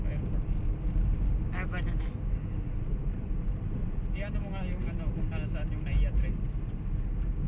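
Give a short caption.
Inside a moving car's cabin: the steady low rumble of tyres and engine on the road.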